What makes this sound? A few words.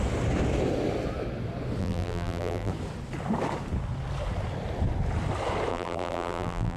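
ocean waves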